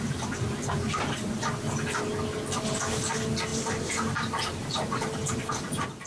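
Sleeping kitten purring steadily as it is stroked, under light clicks and rustles of hands and fabric; the sound fades out at the very end.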